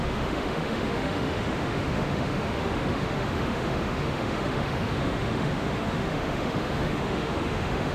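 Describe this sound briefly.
River whitewater rushing over rocky ledges: a loud, steady, unbroken rush of water.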